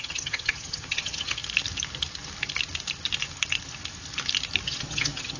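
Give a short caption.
Battered shrimp deep-frying in hot oil: a steady sizzle dense with small crackling pops.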